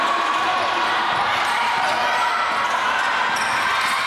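Live basketball game sound: a ball bouncing on an indoor court over a steady din of crowd voices.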